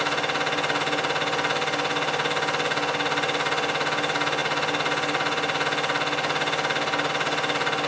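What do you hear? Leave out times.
8mm film projector running steadily: the constant mechanical sound of its motor and film transport, with several steady tones and no change in level.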